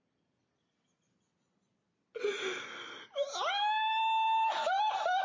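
A person's long, high-pitched scream: near silence, then about two seconds in a sudden noisy burst, then a held shriek that breaks into wavering, laugh-like cries near the end.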